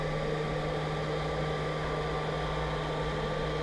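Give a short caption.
CNC router running a 3D engraving job: the spindle motor runs at a constant speed with a strong low hum and a few thin steady whining tones.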